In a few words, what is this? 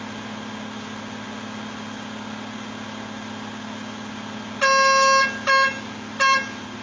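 car horn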